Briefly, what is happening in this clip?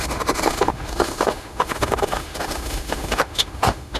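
Hand tool scraping and cutting through wet soil and escape roots around a plastic nursery pot, with rubbing and knocking of the plastic pots.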